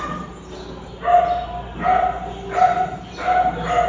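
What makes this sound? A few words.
dog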